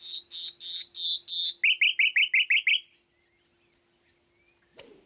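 A nightingale singing one phrase: about seven repeated notes that grow louder, then seven quick falling notes and a short high note at the end. A single dull thump follows about four and a half seconds in.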